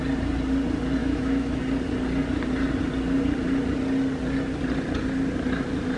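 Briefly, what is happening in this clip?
Munchkin kitten purring steadily right beside the microphone, a continuous low rumble.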